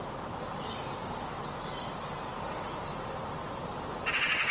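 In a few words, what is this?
magpie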